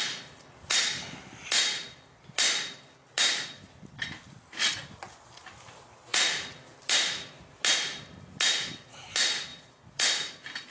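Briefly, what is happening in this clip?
Hand hammer striking the top tool of a guillotine-style tool guide that holds a hot steel billet. A few lighter taps.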